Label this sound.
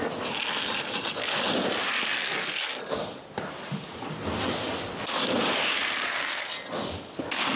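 straw rustling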